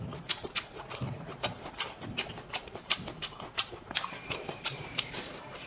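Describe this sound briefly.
A person chewing braised meat with the mouth closed, close to the microphone.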